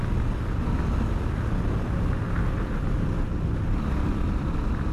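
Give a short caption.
Suzuki Intruder motorcycle's engine running under way, with wind noise over the helmet microphone.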